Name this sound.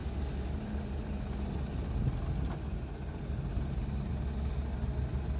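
tractor engine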